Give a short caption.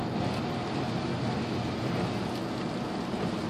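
Steady cabin noise of a truck driving on a rain-soaked highway: tyres hissing on the wet road over a low engine and road drone.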